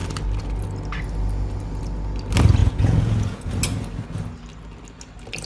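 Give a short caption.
Thin stream of tap water splashing into cupped wet hands as a European goldfinch bathes in it, beating its wings in the water in quick flurries of small splashes.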